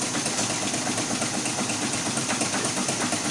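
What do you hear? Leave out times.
Two-cylinder Stirling engine running, its pistons and linkages making a fast, steady, sewing-machine-like clatter as it speeds up past about 220 rpm.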